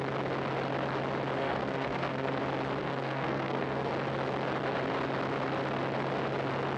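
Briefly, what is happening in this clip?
Maule M7-260 amphibian's six-cylinder Lycoming piston engine and propeller droning steadily in cruise flight: a strong low hum over a constant rushing noise.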